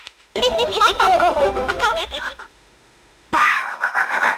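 A person's wordless vocal sounds in two bursts, each cut in and cut off abruptly, with a sharp click at the very start.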